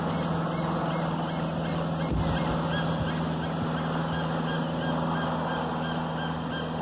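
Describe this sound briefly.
Outdoor forest ambience under a steady low hum.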